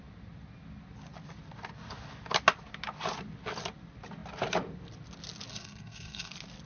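Cardboard box and clear plastic packaging tray being opened and handled: several sharp scrapes and clacks, loudest about two and a half seconds in, then crinkling of thin plastic wrap near the end.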